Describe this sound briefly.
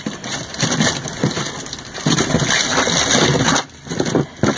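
Clear plastic packaging bags crinkling and rustling in short, irregular spells as products are handled.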